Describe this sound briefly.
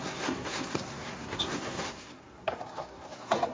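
Close rustling and rubbing of a sleeve and hands working in tight around a mower engine.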